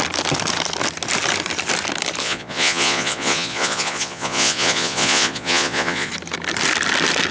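Plastic flameless ration heater bag and MRE food pouches crinkling and rustling as a curled pouch is pushed down into the bag beside another.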